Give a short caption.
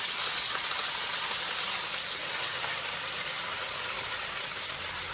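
Climbing perch frying in hot oil in a pan: a steady sizzling hiss that slowly fades.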